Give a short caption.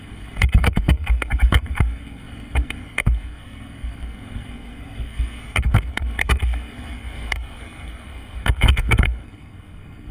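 Off-road motorcycle ride heard through a helmet camera's housing.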